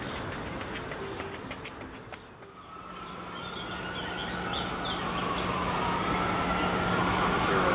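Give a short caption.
Distant emergency-vehicle siren wailing.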